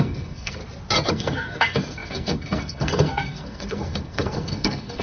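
Metal exhaust outlet tube being slid by hand onto the end of a 3-inch steel side pipe: a series of scrapes and light knocks as the two tubes rub and bump, a couple of them with a brief metallic ring.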